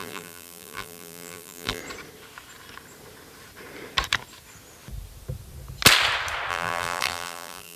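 Small metallic handling clicks as a single round is loaded into a scoped semi-automatic rifle, then about six seconds in one rifle shot, fired to sight in the scope, that echoes and fades over about a second and a half, with a sharp click partway through the echo.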